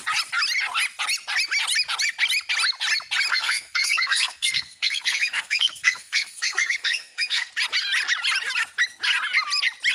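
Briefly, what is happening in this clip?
Several dogs barking and yelping at once in a dense, high-pitched, overlapping racket as they attack a large tegu lizard.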